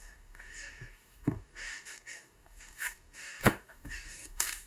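Game cards and pieces handled on a tabletop: soft sliding and rustling, with several sharp taps as they are picked up and laid down.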